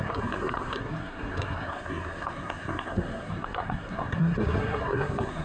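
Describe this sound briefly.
Underwater sound in a pool: scuba divers' exhaled bubbles gurgling and crackling over a muffled rumble.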